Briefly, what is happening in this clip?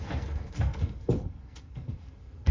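Loose-tube fiber optic cables being handled and moved: scattered scrapes and knocks of the cable jackets.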